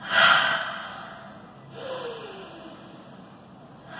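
A woman breathing out hard while holding a stretch after exercise: a loud sighing exhale about half a second in, a softer sigh with a falling hum around two seconds, and another breath near the end.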